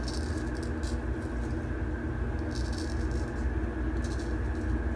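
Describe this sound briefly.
Straight razor scraping through lathered stubble in many short, faint strokes, over a steady low hum.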